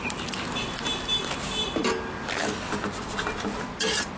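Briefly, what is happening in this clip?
A cleaver chopping a folded jianbing on the iron griddle, cutting through the crepe and its crisp fried cracker. The blade knocks sharply against the griddle several times.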